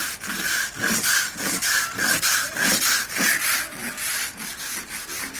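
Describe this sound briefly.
Metal scraper blade scraping loose plaster and grit off a concrete roof surface in rapid short strokes, coming in three long bursts with brief pauses between. In the last stretch the strokes turn lower and more rhythmic, as a wire brush scrubs the surface.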